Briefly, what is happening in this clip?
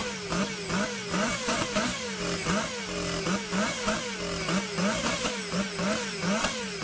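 Lancia Delta S4 Group B car's twin-charged 1.8-litre four-cylinder engine being free-revved while stationary.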